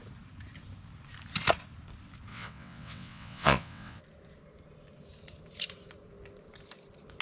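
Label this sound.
knocks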